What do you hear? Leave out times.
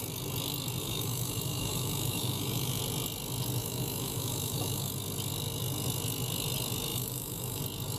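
Small household ultrasonic cleaner running with water in its stainless tank, a steady buzz with a hiss over it.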